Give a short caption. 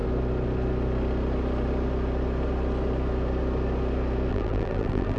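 Tracker Off Road 700 ATV engine running at a steady speed on a dirt trail, its drone holding an even pitch.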